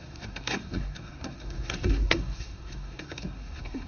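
Clicks, knocks and a few dull thumps of the BMW E36's plastic-tanked radiator and surrounding parts as the radiator is worked loose and lifted out of the engine bay.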